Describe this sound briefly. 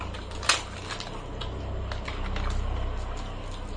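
Close-up eating sounds of rice and curry eaten by hand: chewing and fingers working the food.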